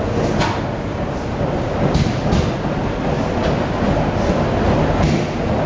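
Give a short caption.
Antique stationary engines running together.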